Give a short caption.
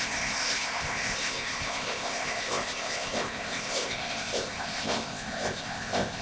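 Peppercorn Class A1 three-cylinder steam locomotive 60163 Tornado starting away with a train. Steam hisses steadily.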